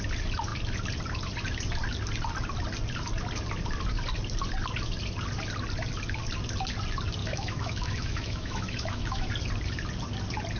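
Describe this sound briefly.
Wooden spatula stirring thick cake batter in a ceramic bowl: soft, irregular wet clicks and light scrapes.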